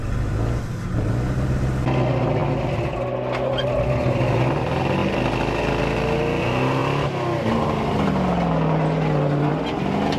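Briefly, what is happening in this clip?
Old carbureted tow truck's engine revving up and down under heavy load while towing a Jeep up a steep rock slope, the revs rising and falling as the driver works to keep it running.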